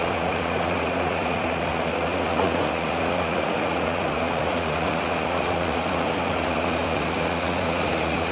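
Steady drone of heavy industrial machinery, a low hum with a faint high whine over an even rushing noise.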